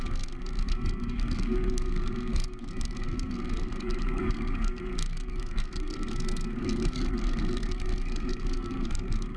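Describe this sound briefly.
Steady wind and rolling noise on a bicycle-mounted action camera's microphone during a ride, heavy in the low end, with frequent small rattles and ticks from the bike and its mount.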